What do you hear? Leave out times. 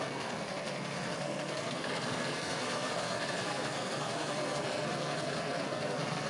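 3-inch scale Aveling & Porter live steam traction engine model running steadily.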